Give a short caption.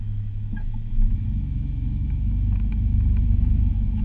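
Side-by-side UTV engine running at low trail speed, a steady low rumble, with the machine rattling and knocking as it crawls over rocks and bumps.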